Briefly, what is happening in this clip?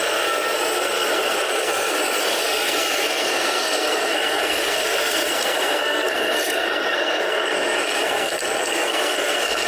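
1/14-scale RC hydraulic track loader running, with a steady whine from its electric motors and hydraulic pump and some rattling.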